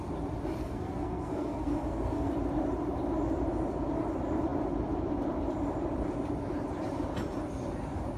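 Kwun Tong Line MTR train running between stations, heard from inside the passenger car: a steady rumble with a droning hum that swells louder through the middle and eases off near the end.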